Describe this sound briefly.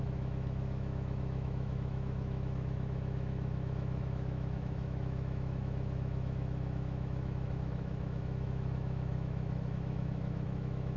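Ford GPW jeep's four-cylinder flathead engine idling at a steady, even speed.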